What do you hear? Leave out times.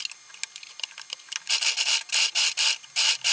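Stretchy knit fabric rubbed and slid across a sewing machine's bed by hand, heard as short scraping strokes.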